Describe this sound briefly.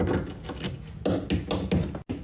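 Crunchy snack foods being pressed and crushed with fingers.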